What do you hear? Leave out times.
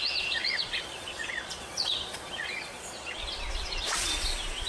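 Several songbirds singing and chirping in overlapping phrases.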